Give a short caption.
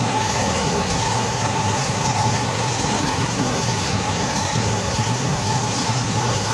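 Thick Schezwan chilli sauce simmering and sizzling in a nonstick frying pan over a lit gas burner, a steady even hiss, with a steady tone running under it.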